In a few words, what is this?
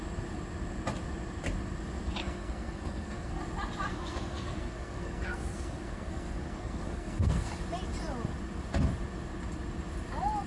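outdoor ambience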